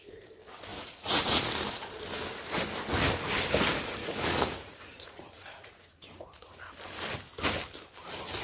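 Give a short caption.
Plastic sacks crinkling and rustling underfoot as someone walks over them, in irregular bursts.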